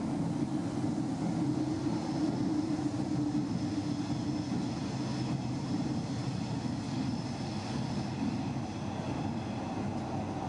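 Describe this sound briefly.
Rome Metro Line C train running at speed through a tunnel, heard from inside the front car: a steady rumble of wheels on rail.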